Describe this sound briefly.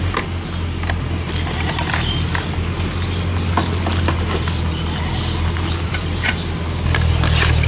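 A plastic-bottle fish trap being uncapped and emptied into a plastic colander, with scattered clicks, a pour of water and small splashes of live catfish.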